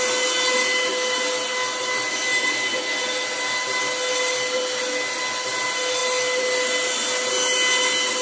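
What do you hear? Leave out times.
CNC router spindle running steadily with a high whine and a hiss as its bit cuts a pyramid relief pattern into a wooden board.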